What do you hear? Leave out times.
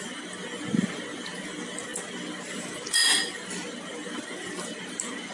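Metal spoon clinking against a glass plate as topping is spread on bread slices.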